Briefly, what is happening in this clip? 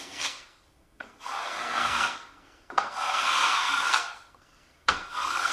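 Steel drywall taping knife scraping joint compound over a paper-taped butt joint and against the mud pan, screeding off the excess.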